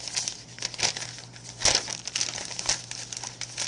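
Wrapping material crinkling and crackling as it is handled, in irregular bursts of crackles with a louder crunch about two seconds in.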